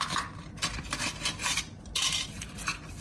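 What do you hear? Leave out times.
Close handling of packaging: a card tablet box, a blister pack and a plastic treat pouch.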